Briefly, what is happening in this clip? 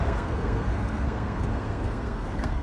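Steady low rumble of a covered car park, with a few light clicks and rustles as people climb into the back seat of a car.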